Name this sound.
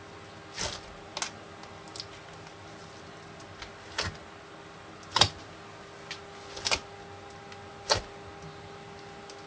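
slime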